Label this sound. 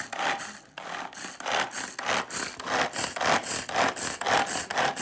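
food chopper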